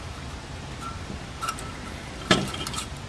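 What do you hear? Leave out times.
A few light metallic clicks and clinks from small carburetor parts being handled as the accelerator pump arm is fitted onto a Rochester Monojet carburetor.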